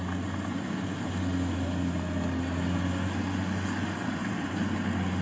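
Rice combine harvester's Kubota V2403 four-cylinder diesel running steadily under load as the machine cuts and threshes rice, a steady low engine hum with a mechanical clatter over it. The machine's parts are still tight, with no rattling.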